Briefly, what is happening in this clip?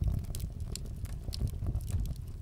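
Fire crackling: irregular sharp pops and snaps over a low steady rumble.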